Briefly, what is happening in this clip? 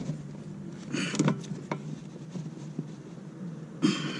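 Hand-work noise under a car dashboard: scattered clicks, knocks and rustling as a hand tool and the blower fan housing are handled.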